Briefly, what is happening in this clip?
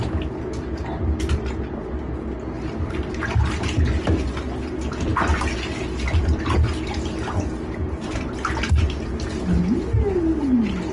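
Water splashing and lapping in a plastic infant bathtub as a baby is washed, with irregular small splashes.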